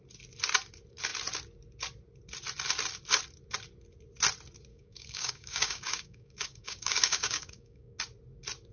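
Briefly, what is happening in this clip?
Plastic 3x3 speed cubes being turned fast by hand: quick bursts of clicking, rasping layer turns separated by short pauses.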